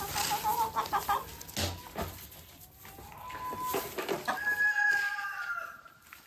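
Chickens calling, with a rooster crowing in a longer held call from about three and a half seconds in. A single sharp knock about one and a half seconds in.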